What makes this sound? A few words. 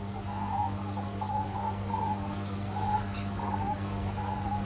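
hooting call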